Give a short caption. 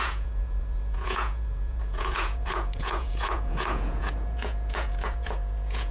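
Kitchen knife slicing and dicing an onion on a wooden cutting board.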